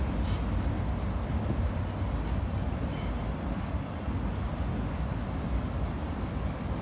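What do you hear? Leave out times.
Long CSX freight train of boxcars and tank cars rolling across a steel truss railroad bridge.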